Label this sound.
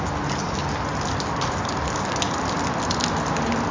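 rain drips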